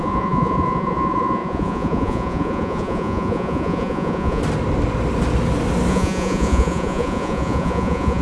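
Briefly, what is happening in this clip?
Transbus Trident double-decker bus heard from inside while under way: the diesel engine and driveline run steadily under road rumble, with a high whine that slowly rises and falls in pitch.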